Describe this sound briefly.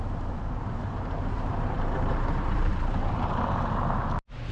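Street traffic: a road vehicle passing.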